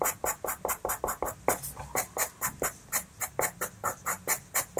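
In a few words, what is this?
pencil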